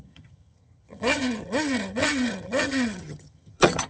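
A man imitating a rally car engine with his mouth: about five quick rising-and-falling revs in a row, like an engine climbing through the gears. Near the end comes a single sharp, loud pop.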